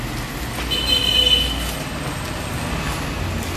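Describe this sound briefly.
Plastic courier mailers and a zip-lock bag rustling and crinkling as they are handled and pulled apart.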